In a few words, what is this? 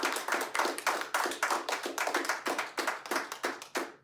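clapping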